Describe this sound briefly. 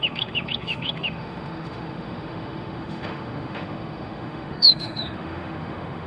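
Common bulbul calling.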